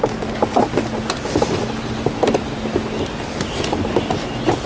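Scattered small plastic clicks and taps as the interior door handle trim on a 2010 Mazda3's loosened door panel is worked free by hand.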